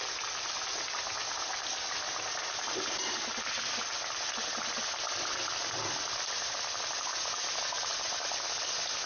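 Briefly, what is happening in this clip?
Pieces of rondiaux dough frying in hot oil in an enamel pot: a steady sizzling hiss.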